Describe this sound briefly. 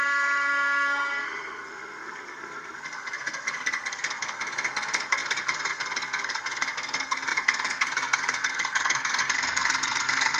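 Sound decoder of an HO-scale MTB model of a Czech Railways class 751 diesel locomotive, playing through the model's small speaker.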